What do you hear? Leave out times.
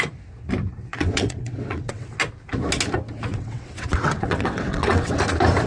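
Irregular clanks, knocks and scrapes of metal parts and hand tools being handled in a workshop, with short pauses between bursts.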